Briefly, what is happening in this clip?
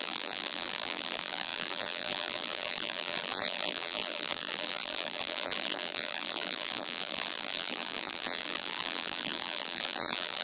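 Double-spindle AccTek AKM1325-2 CNC router with both spindles cutting a board at once, a steady high hiss with no breaks.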